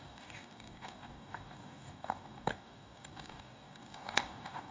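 Flexible plastic coaster mold crinkling and clicking as it is twisted and the cured resin coaster pops loose: scattered faint clicks and rustles, with sharper ticks about two and a half seconds in and again a little after four seconds.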